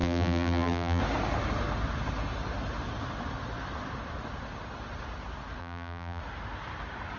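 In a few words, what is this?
freight train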